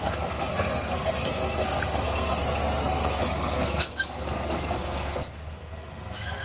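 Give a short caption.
Crawler bulldozer's diesel engine running steadily under load as it pushes soil, a deep rumble with short high squeaks here and there from its tracks. The sound drops out abruptly for a moment a few times.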